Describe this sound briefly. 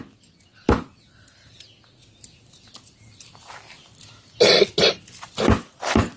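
A large curved knife chopping goat meat on a wooden log block.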